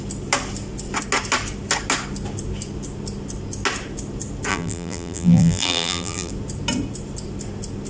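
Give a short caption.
Metal spoons clinking and scraping against glass baking dishes and a foil tray as lasagna fillings are spooned out, in scattered separate clinks.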